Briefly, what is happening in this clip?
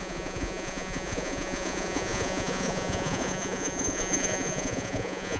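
Light flatbed truck driving past.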